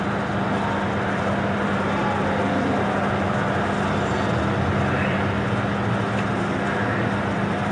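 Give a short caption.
Steady din of diesel buses idling and moving through a covered bus interchange, over a constant low hum.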